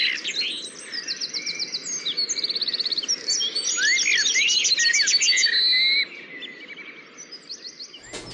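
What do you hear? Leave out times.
Birdsong: several birds chirping, with fast trills and short rising and falling whistles over a faint outdoor hiss.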